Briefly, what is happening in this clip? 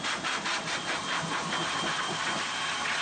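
Pet blow dryer running with a steady rush of air and a thin high whine, drying a freshly bathed dog's wet coat.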